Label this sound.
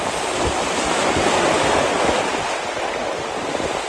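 waves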